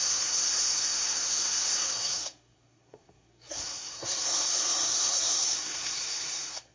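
Handheld cordless drill with a 1/4-inch pilot-point bit boring shelf-pin holes through a perforated hardboard guide into a wooden cabinet side. It runs twice, each run about three seconds long with a steady motor whine, with a short pause between: one hole after another.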